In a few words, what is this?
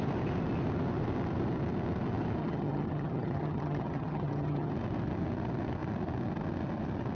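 rocket engine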